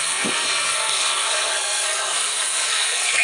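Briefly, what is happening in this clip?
Small saddle-tank steam locomotive letting off steam.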